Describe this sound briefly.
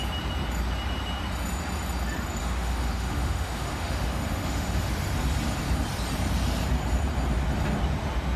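Jet bridge being driven across the ramp from its control console: a steady rumble of its drive and wheels.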